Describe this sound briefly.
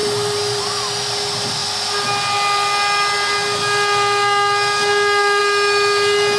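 DeWalt router running at high speed on a desktop CNC machine, cutting a shallow design into a hardwood cutting board: a steady, high-pitched whine throughout, growing louder and higher in three long stretches.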